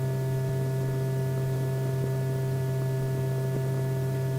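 Steady low electrical hum with several faint steady tones above it and a light hiss: the background noise of an old film soundtrack between lines of narration.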